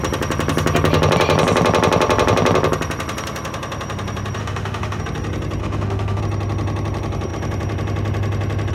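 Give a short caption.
Front-loading washing machine running its service-cycle spin with a half load, the drum and cabinet giving a fast, continuous rattling knock over a low hum.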